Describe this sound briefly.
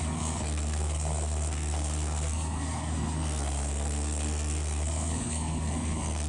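Zetor 7011 tractor's four-cylinder diesel engine running steadily under load as it pulls a harrow across a field.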